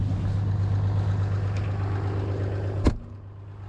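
A steady low motor hum, with a single sharp knock about three seconds in, after which the sound drops to a lower level.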